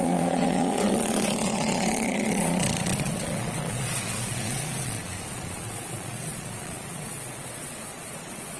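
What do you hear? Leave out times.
A motor vehicle passing by.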